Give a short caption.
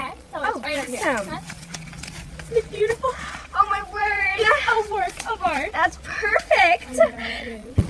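Speech only: young girls' voices talking excitedly back and forth, with no words clear enough to make out.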